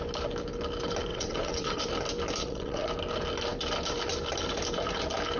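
A metal straw stirring iced coffee in a glass mason jar, clinking and rattling rapidly and without a break against the glass and the ice. A faint steady hum runs underneath.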